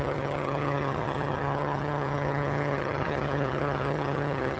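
Volvo 440 tractor unit's diesel engine idling with a steady, even hum.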